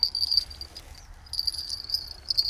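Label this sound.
insects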